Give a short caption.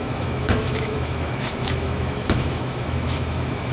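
Kitchen work sounds over a steady low hum.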